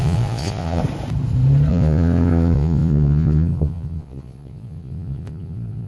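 Motor vehicle engine running and revving, its pitch rising about one and a half seconds in. About three and a half seconds in it drops away, leaving a quieter steady hum.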